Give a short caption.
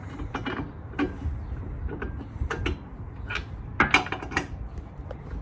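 Irregular metallic clicks and clinks from wheel bolts being turned by hand into a spare wheel hung on a rear tyre carrier.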